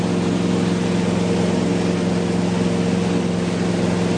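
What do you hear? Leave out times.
Wake boat's inboard engine running steadily under way, a constant drone with a steady hum, over the rush of wake water and wind.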